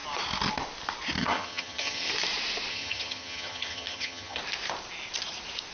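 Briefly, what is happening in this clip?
Carving knife slicing shavings from a green-wood spoon.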